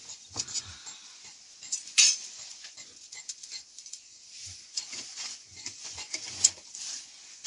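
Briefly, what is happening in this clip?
Metal kebab skewers clinking and scraping against each other and the stones as they are turned over a charcoal fire, with scattered sharp clicks.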